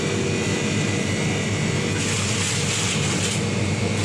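Steady low hum of supermarket refrigerated display cases running, with a brief rushing noise for about a second midway.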